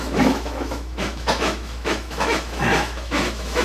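A man breathing hard in quick, harsh, rasping breaths, about two or three a second, in pain right after injections into both heels.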